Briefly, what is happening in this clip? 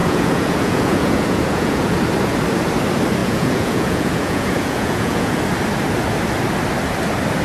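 Stream rushing over boulders in white-water rapids: a steady, even sound of running water.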